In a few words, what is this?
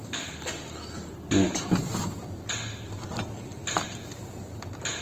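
knocks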